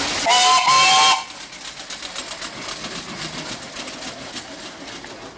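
Steam whistle on a showman's traction engine blown in two short, loud blasts, the pitch rising slightly at the start. Steady steam and running noise of the engine surrounds it, quieter after the whistle as the engine passes close by.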